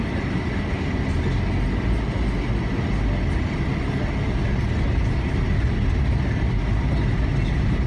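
Steady low rumble of a car's engine and tyres heard from inside the cabin as it moves slowly through traffic, a little louder from about five and a half seconds in.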